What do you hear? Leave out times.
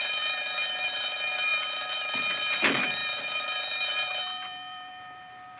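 A barred iron prison gate clanging shut.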